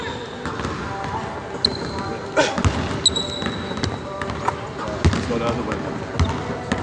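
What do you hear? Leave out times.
Basketball bouncing on a hardwood court in irregular, sharp thuds, with short high sneaker squeaks in between, in a large hall.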